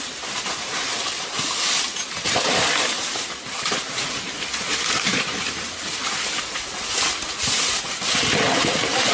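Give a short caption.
Dry leaf litter and twigs crackling and rustling under feet and hands, with irregular snaps and knocks.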